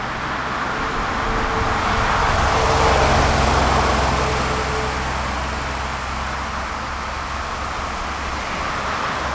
berlin wall of sound-niederneunender allee. j.dickens.160909
Berlin, Germany